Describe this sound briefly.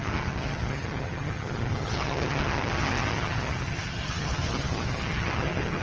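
Wind buffeting the microphone over the rush of surf on a beach.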